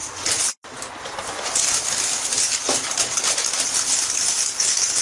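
Wire whisk beating a mascarpone and egg-yolk mixture in a stainless steel bowl: a fast, steady run of clicks and scrapes of the wires against the metal. It breaks off briefly a little under a second in.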